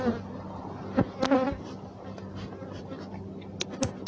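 Many defensive honey bees buzzing around the beekeeper in a steady hum, the bees following him from hive to hive. About one and a half seconds in, a brief louder buzz with a pitch that rises and falls.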